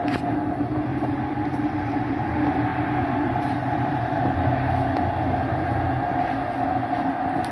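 Steady mechanical drone of a running machine, an even hum over hiss, with a few faint clicks.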